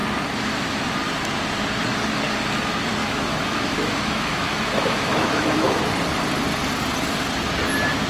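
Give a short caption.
JCB backhoe loader's diesel engine running steadily as it manoeuvres a low-loader trailer, a constant low drone with one steady tone.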